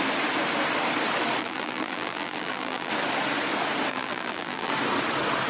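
Steady rush of a waterfall, its water splashing and cascading over boulders into a rocky stream.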